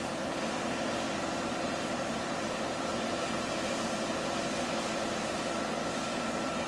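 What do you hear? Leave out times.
Tractor-driven mobile maize mill running, a steady machine hum with the rushing hiss of ground corn moving through the augers and conveyor.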